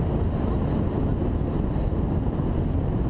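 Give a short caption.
2002 Formula 292 Fastech powerboat running at speed: a steady engine drone under heavy wind rush on the microphone and water rushing past the hull.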